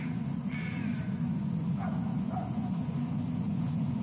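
Bird calls: two short, harsh, downward-bending calls about a second apart, then fainter, lower calls a second later, over a steady low rumble.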